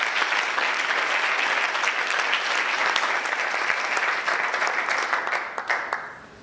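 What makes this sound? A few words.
applause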